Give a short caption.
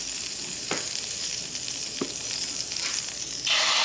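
Eggs frying in a cast-iron skillet on a propane camp stove, sizzling hard because the pan is a little too hot for the egg, with spatula scrapes and a few metal clinks.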